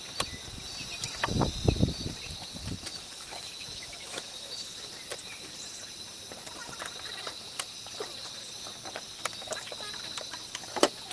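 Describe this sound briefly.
Steady insect chorus.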